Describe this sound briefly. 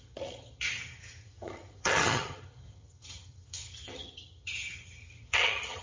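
Eggs being cracked against a hard edge over a plastic bowl.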